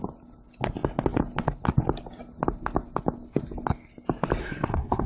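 Stylus pen tapping and scratching on a touchscreen while block capitals are written by hand: an irregular run of sharp taps, several a second.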